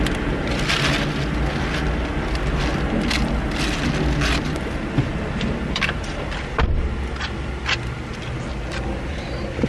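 Bags being handled inside a car, with rustling and small knocks over a steady low rumble, and one sharp clack about six and a half seconds in.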